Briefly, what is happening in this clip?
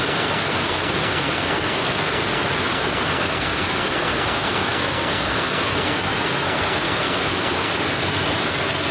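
Wood fire burning quietly in a metal fire pit, with four sharp crackling pops.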